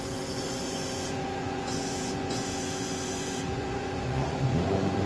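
Hyd-Mech H14A horizontal band saw's hydraulic unit humming steadily, with three spells of hissing as oil is valved through to work the front vise. A short low rumble comes near the end.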